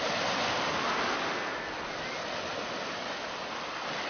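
Steady rushing of sea surf and water, a little louder in the first second.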